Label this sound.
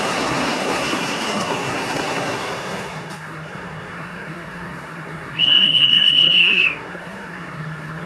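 model train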